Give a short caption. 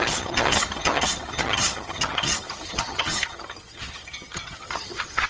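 A 2 HP Sundial Type B stationary engine running with a rhythmic mechanical clatter.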